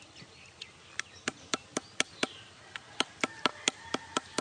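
Bamboo tube knocking on roasted cashew nuts to crack their charred shells: a run of sharp knocks, about four a second, starting a little over half a second in.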